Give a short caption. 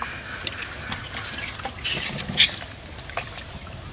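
Hands squelching and slapping through wet, sloppy mud.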